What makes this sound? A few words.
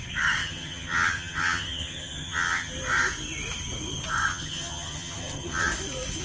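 bird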